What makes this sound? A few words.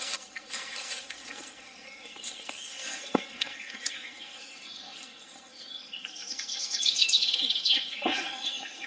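bird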